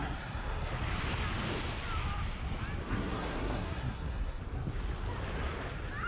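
Wind buffeting an action camera's microphone as a steady, gusty low rumble, over the wash of surf on a sandy shore.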